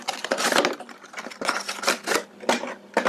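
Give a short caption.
Cardboard packaging of a Magic: The Gathering Commander deck box being handled and opened by hand: the sleeve and inner box slide and scrape against each other, with irregular rustling and a run of sharp taps and clicks.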